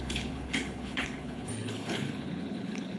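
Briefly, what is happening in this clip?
Irregular light clicks and taps from a cat batting at a PetSafe Flik automatic teaser toy, its paws knocking the round plastic housing and the string the toy's mechanism flicks out.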